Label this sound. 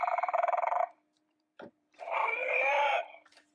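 dinosaur growl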